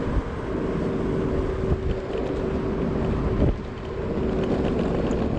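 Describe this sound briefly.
Wind buffeting the microphone and road rumble from a moving Yimi S600 three-wheeled electric scooter, with a steady hum that comes and goes.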